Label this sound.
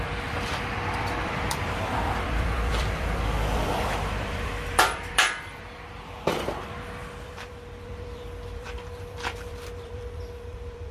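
arc welder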